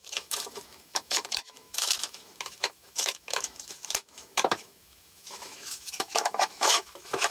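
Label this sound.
object handling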